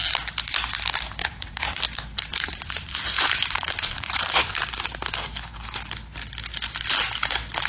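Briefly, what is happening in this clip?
Foil wrapper of a Topps Chrome trading-card pack crinkling and tearing as it is opened by hand, a dense run of crackles.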